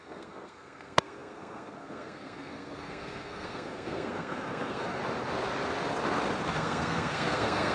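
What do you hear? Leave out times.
Yamaha Thundercat's inline-four engine revving up through several gears, the pitch climbing and dropping at each shift.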